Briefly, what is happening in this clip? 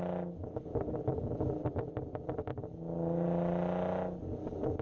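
Exhaust of a 2010 Hyundai Genesis Coupe 3.8 V6 with muffler and resonator deleted (catalytic converters still in place), heard right at the quad tips while driving. The revs rise and fall several times, with crackling as they drop.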